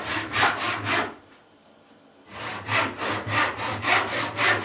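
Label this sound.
hand saw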